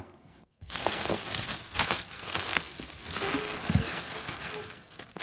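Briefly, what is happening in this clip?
Unboxing handling sounds: a cardboard delivery box opened.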